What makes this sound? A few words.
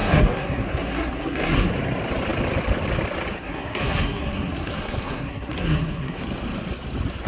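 truck engine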